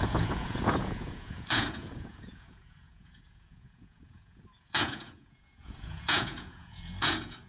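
Six-wheel dump truck unloading soil: a low rumble of the engine and sliding soil, then one sharp metallic bang about one and a half seconds in. In the second half come several more sharp bangs, unevenly spaced, as the tipper bed comes down and its hinged tailgate slams against the body.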